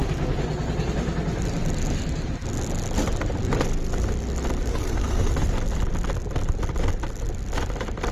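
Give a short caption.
Scooter in motion, heard from a phone mounted on its handlebar: the small engine running under a heavy, steady rumble of wind and road noise on the microphone, with many short knocks.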